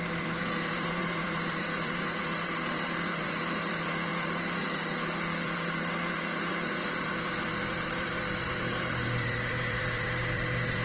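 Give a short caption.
Small electric oil-extractor pump buzzing steadily as it sucks engine oil out through a hose.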